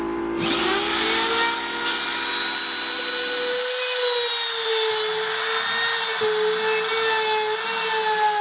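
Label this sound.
router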